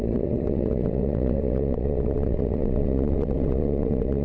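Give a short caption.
Diamond DA40 light aircraft's engine and propeller running steadily as the plane taxis, heard from inside the cockpit.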